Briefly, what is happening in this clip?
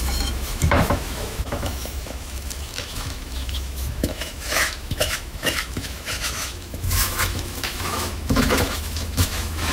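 Flour and milk being stirred and worked into a sticky dough in a glass bowl: soft crackling scrapes, squishes and small taps against the glass.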